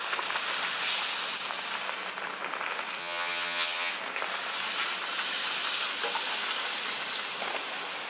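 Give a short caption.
A green mullu murungai leaf vada sizzling as it deep-fries in hot oil in a steel kadai.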